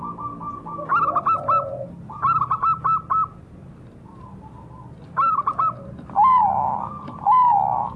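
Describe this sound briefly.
Zebra dove (perkutut) cooing.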